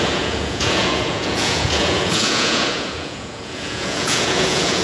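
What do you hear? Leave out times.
Sheet-steel roller shutter slats scraping and rattling on the assembly table, in four or five bursts that start sharply and die away.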